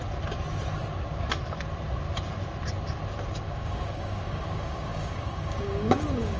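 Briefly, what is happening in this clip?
Paper leaflets and a cardboard box being handled, with faint scattered rustles and clicks over a steady low rumble.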